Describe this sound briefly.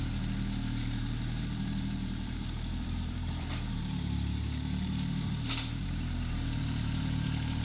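Kioti compact tractor's diesel engine running steadily under load as it drives. Its rear-mounted scraper blade drags slurry and muck along the yard floor.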